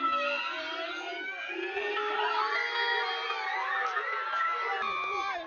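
Crowd of schoolchildren cheering and shouting, many high voices at once.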